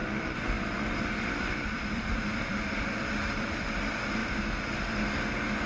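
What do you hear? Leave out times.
Off-road motorcycle engine heard from the rider's own bike.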